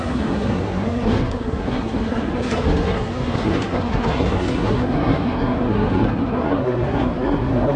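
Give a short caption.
Scrap material handler's diesel engine and hydraulics running steadily as its orange-peel grapple swings and drops tangled scrap wire and rebar into a trailer, with scattered clanks and rattles of metal.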